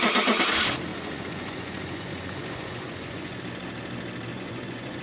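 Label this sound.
car engine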